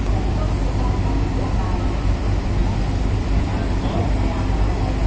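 Heavy truck's diesel engine running steadily as it drives down a ferry's vehicle ramp, a continuous low rumble.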